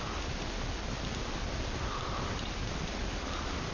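A few faint, scattered computer mouse clicks over a steady low hum and hiss from the recording microphone.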